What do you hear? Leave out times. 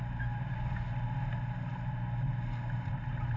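A boat under way on the water: a low hum with water and wind noise and a few sharp knocks.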